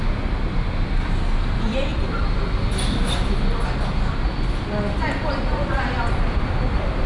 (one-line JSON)
{"title": "Taitung Station, Taiwan - outside of the Station", "date": "2014-01-18 10:45:00", "description": "Travelers to and from the Station outside the channel, Binaural recordings, Zoom H4n+ Soundman OKM II", "latitude": "22.79", "longitude": "121.12", "timezone": "Asia/Taipei"}